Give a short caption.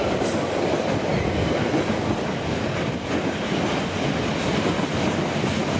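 Freight train's container wagons rolling past at speed: a steady loud rumble of wheels on rail.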